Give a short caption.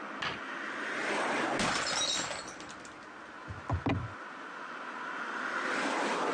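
Hard knocks and thumps against a car.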